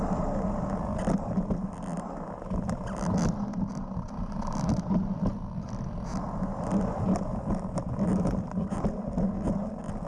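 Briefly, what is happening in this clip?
Mountain bike ridden fast down a dirt forest singletrack, heard from a camera on the rider: steady wind rush on the microphone with tyre noise on dirt and the bike rattling over bumps.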